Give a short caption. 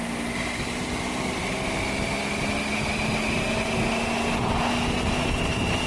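Triumph Tiger 800 XRx's three-cylinder engine running at a steady cruise.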